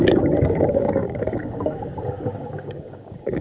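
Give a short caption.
Scuba regulator exhaust bubbles heard underwater.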